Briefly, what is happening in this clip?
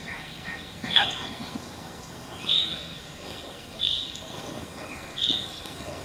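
Outdoor springtime birdsong, faint.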